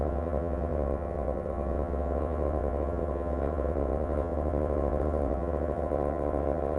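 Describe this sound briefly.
Off-road 4x4's engine running steadily as the vehicle drives along a rutted dirt track, heard close up from the bonnet.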